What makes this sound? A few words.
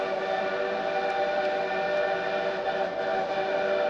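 steam whistle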